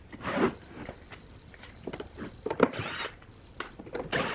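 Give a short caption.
Cordless drill run in short bursts, backing out the screws that hold a speaker's drivers in a wooden cabinet. Between the bursts come clicks and knocks as the screws, the metal driver frames and the cabinet are handled.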